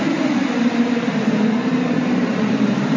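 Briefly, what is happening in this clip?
Engines of classic race cars running on the track, a loud steady drone that rises and falls slightly in pitch.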